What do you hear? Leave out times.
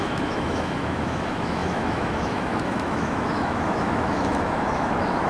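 New York City Subway R160 train running along elevated steel track, a steady rush of wheels on rails.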